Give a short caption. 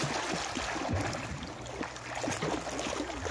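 Sea water splashing and sloshing as two children kick and swim in the shallows, a steady wash of many small irregular splashes.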